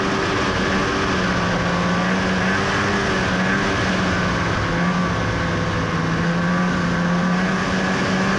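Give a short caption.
2000 Ski-Doo Summit 800 snowmobile's two-stroke twin engine running hard under way, its pitch easing up and down a little with the throttle.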